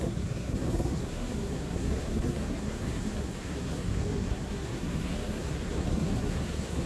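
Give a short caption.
Wind buffeting the microphone of a moving motorbike, over a steady low rumble of the engine and road.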